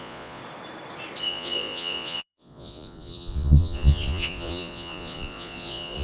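Small birds chirping repeatedly over a steady, fast-pulsing high insect trill. The sound cuts out briefly about a third of the way in, and a few low thumps come near the middle.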